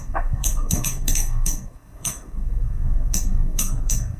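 About a dozen light, sharp clicks from a computer input device as strokes are drawn on screen, with a short pause about two seconds in.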